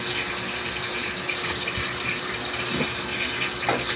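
Steady rushing background noise with a faint steady hum, and a couple of light knocks near the end.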